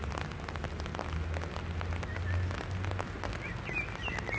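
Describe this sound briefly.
Rain falling, with many scattered drops tapping on an umbrella overhead.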